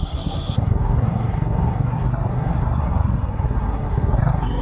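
Honda CB350RS motorcycle's single-cylinder engine running steadily on the move. A vehicle horn sounds for under a second at the start.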